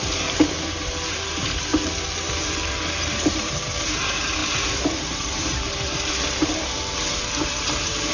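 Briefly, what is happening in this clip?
Diced mixed vegetables sizzling in ghee in a pressure cooker pot as a silicone spatula stirs them.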